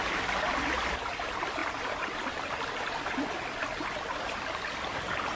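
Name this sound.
water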